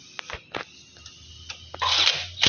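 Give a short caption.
Cordless impact wrench working a bolt on a motorcycle's exhaust mount.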